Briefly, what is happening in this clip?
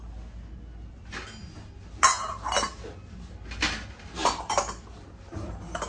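Metal kitchen utensils, likely brass, being handled and knocking together: a string of separate clinks and knocks.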